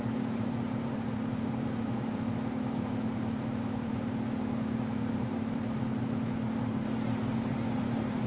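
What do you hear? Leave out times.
Box fan running: a steady motor hum over an even hiss of moving air, unchanging throughout.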